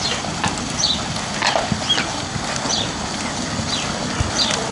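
Soft hoofbeats of a ridden horse moving over a sand arena, fairly quiet, with a few sharp clicks among them.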